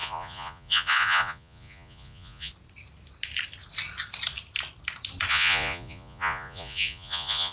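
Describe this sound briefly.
Sulcata tortoises biting and crunching on fresh fruit and vegetables: irregular crisp crunches.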